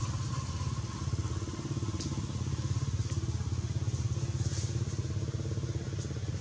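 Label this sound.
engine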